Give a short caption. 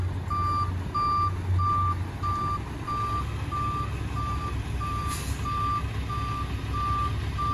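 Backup alarm on a Mack Granite roll-off truck beeping steadily as it reverses, over the rumble of its diesel engine.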